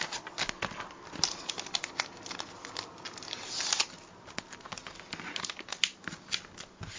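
Clear plastic packing sleeve crinkling and rustling as it is handled and smoothed over a sheet of grey board, with many small crackles and taps and a longer rustle about four seconds in.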